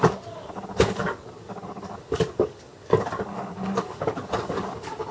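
Scattered small clicks and light rustles from close hand handling of small objects, coming irregularly less than a second apart.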